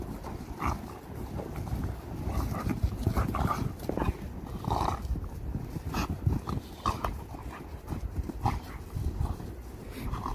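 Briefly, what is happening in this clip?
Two dogs play-wrestling in snow, with many short, scattered dog noises of rough play, over a low rumble.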